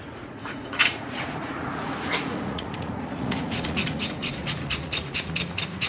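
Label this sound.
ratchet wrench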